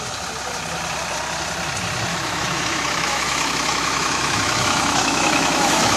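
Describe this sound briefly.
Tractor engine running steadily as it pulls a round baler through a field, growing gradually louder as it comes closer.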